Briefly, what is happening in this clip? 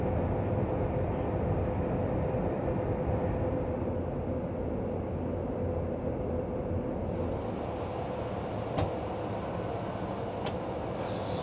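Steady in-flight rumble of airflow and engines inside a KC-135 Stratotanker.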